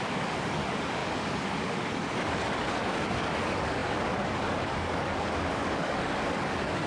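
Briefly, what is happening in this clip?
Mountain stream rushing loudly over rocky cascades and rapids as a steady white-water noise.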